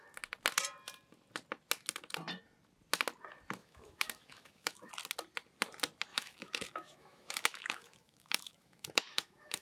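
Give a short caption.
Split-wood fire crackling, with many sharp, irregular pops and cracks.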